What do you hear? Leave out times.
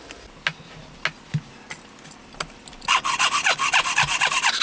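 A wooden frame saw cutting a wooden block by hand in quick, even back-and-forth strokes.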